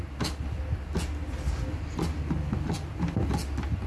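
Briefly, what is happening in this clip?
Irregular small clicks and taps of a hand screwdriver working a small screw into the metal channel of a Land Rover door top, over a faint low rumble.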